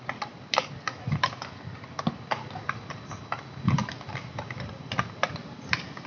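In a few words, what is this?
hockey stick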